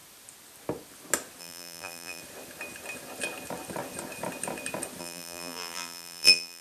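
Metal spoon stirring chili oil into soy sauce in a small glass bowl, tapping and scraping against the glass so that it rings faintly. Two knocks come about half a second in, and a single sharp, ringing clink of spoon on glass comes near the end.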